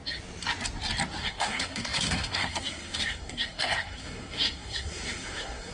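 Dogs barking and yapping at each other through a wooden fence in quick, irregular short barks.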